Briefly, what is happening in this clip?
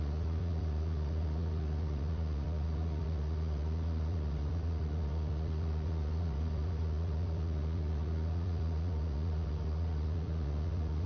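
Vans RV-7A's piston engine and propeller running steadily in flight, heard inside the cockpit as a constant low drone that holds the same pitch throughout.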